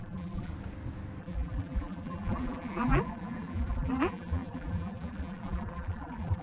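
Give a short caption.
Wind buffeting the microphone over a steady low motor drone.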